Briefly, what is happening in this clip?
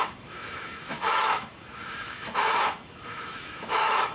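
A person blowing up a clear latex balloon by mouth.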